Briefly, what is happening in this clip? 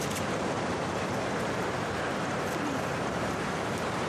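Steady wash of ocean surf, slowly swelling and easing, with a few faint clicks.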